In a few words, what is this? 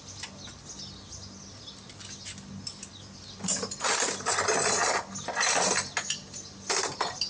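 hand tools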